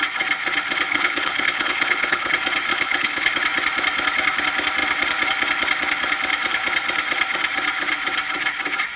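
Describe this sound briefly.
PM Research No. 3 model steam engine running fast with a rapid, even beat, belt-driving a small generator. It gradually slows and gets quieter.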